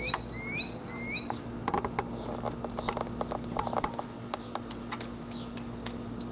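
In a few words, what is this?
puppy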